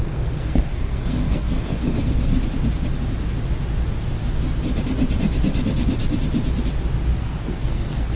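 Oil pastel stick scratching across paper in quick back-and-forth shading strokes, faint and papery. There are two runs of scribbling: a short one about one and a half seconds in and a longer one about four and a half seconds in.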